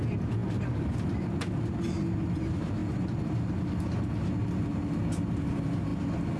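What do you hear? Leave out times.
Boeing 787-9 cabin noise during the landing roll: a steady low roar and rumble as the airliner rolls down the runway, with a few faint clicks.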